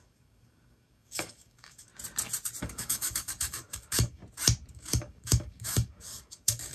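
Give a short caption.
Small clicks and scratching of fingernails and press-on nail tips being handled, with scraping as excess nail glue is picked off the fingers. A few scattered clicks, a near-silent gap.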